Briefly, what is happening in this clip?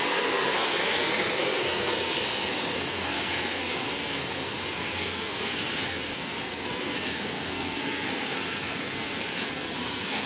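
An intermodal freight train hauled by an electric locomotive passes through a station. The wagons carry lorry semi-trailers.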